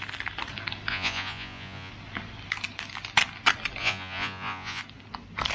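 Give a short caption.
An egg frying in a little oil in a nonstick frying pan, sizzling with many sharp crackling pops.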